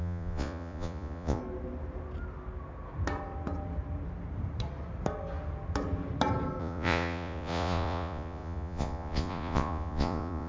Hausleitnerweg, Linz, Austria - Playing the tuneful metal bridge
Somewhat unexpected - a short metal bridge over the brutalist concrete car park entrance is quite tuneful when slapped with the palm of my hand. The autobahn roar accompanies.